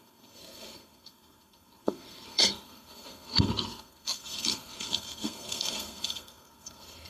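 A metal spoon clinking sharply against a stainless steel cooking pot about two and a half seconds in, then a heavier knock a second later. After that come a couple of seconds of crinkling and rustling as aluminium foil is handled.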